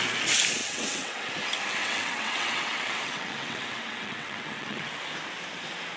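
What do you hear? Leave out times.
Fire engine driving past in street traffic with no siren.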